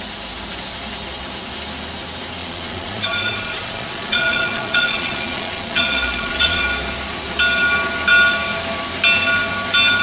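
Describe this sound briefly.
Shay geared steam locomotive working past with a passenger train.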